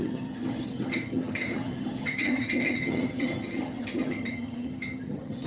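Light metallic clinks of brass bowls and dishes on a dining table, a scattered handful with a small cluster about halfway through, over a steady low hum.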